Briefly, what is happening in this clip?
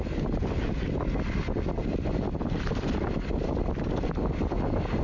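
Loud, steady wind buffeting the microphone, a dense low rumble of rushing air with many small clicks and knocks through it.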